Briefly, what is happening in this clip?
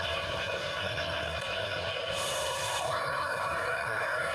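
Electric motors of a Huina 1592 RC excavator whining steadily as the arm lowers, digs into sand and swings back.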